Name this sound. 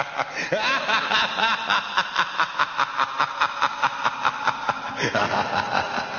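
laughter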